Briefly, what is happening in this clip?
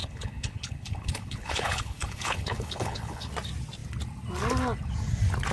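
Hands and feet splashing and sloshing in shallow muddy water, with scattered wet slaps and squelches.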